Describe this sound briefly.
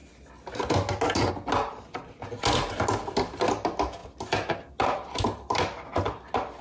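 Plastic front filter cover of an AquaTru countertop reverse-osmosis water filter being worked shut by hand over the filter cartridges: a run of clicks, knocks and thunks.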